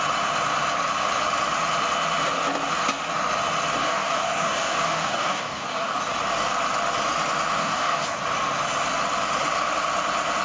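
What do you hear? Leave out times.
1992 John Deere 770BH motor grader's diesel engine running steadily near idle, with a constant high whine above the engine note.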